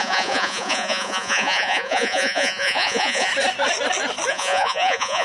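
Several people chuckling and snickering at once, a dense run of short overlapping laughs.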